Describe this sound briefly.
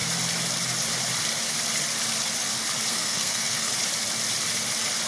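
Small backyard pond waterfall spilling over a stone ledge into the pool: a steady hiss of falling, splashing water, with a faint steady low hum underneath.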